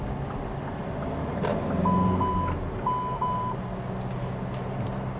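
Kia Stonic's lane departure warning chiming: two pairs of short, high beeps about a second apart, the sign that the car has briefly drifted over the lane line. Steady engine and road noise run underneath in the car's cabin.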